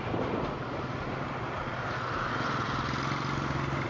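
Motorcycle engine running steadily at riding speed, heard from the bike itself, under a steady rush of road noise.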